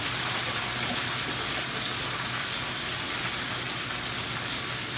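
Catfish fillets frying in oil in a skillet: a faint, steady crackling hiss, with a low hum underneath.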